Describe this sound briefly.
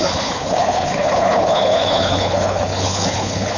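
Agricultural spray plane's engine droning in the distance, a steady low hum with an airy rush that swells and grows gradually louder as the plane flies over the field.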